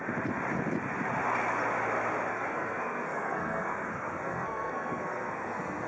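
Steady outdoor rushing noise with wind buffeting the microphone in uneven low gusts.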